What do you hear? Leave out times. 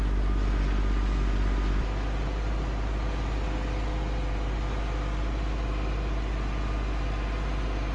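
John Deere 8270R tractor's six-cylinder diesel engine running steadily at a constant note while it pulls a chisel plough through the field.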